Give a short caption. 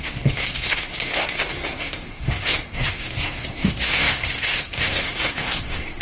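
Baking paper rustling and crinkling in irregular bursts as hands press and spread minced meat flat on it over a plastic cutting board.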